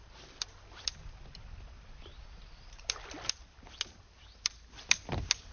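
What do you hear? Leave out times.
Kayak being paddled.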